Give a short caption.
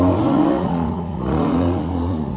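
Harley-Davidson V-twin motorcycle engine revving up and down repeatedly during stunt riding, its pitch rising and falling.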